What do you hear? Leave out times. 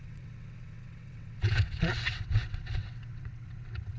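Ski-Doo 800 two-stroke snowmobile running through deep snow drifts, a steady low drone under two spells of rough rushing noise and knocks as the sled bucks over the drifts.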